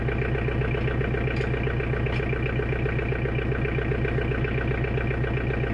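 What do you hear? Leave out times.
Mahindra tractor's diesel engine idling steadily.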